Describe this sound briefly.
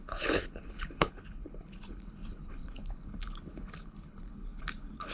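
A person eating: chewing and crunching, with many small sharp clicks and a few louder noisy bursts.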